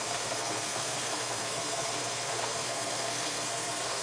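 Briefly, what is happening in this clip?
Teletype Model 19's Model 15 typebar page printer clattering steadily as it prints out a received message, its motor running underneath.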